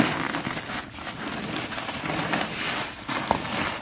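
Fabric rustling and scuffing as a felt purse organizer insert is worked down into a fabric tote bag by hand, with a few soft bumps.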